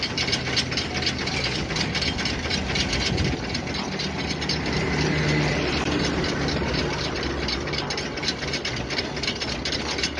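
Tata truck's diesel engine idling steadily close by.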